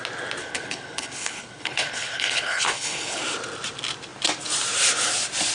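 Black cardstock being handled and slid about, with a few sharp taps, then hands rubbing flat across the paper near the end.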